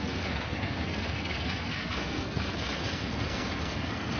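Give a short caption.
GFR ND2 (060-DA) Sulzer-engined diesel-electric locomotive hauling a freight train, growing louder as it approaches. It sounds its two-tone horn in two long blasts.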